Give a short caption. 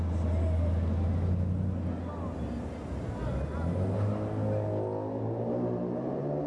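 Renntech-tuned Mercedes E55 AMG's supercharged V8 revving and accelerating hard in several separate passes, its pitch climbing as it pulls away and falling off between runs.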